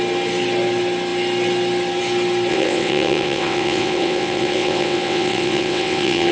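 Steady hum and whine of a compressed-sawdust core plug press's hydraulic power unit running, an unbroken machine noise with a constant tone over a hiss.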